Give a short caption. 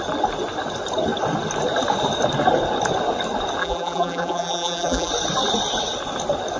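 Underwater ambience picked up by an action camera: a steady low watery hiss with scattered faint clicks.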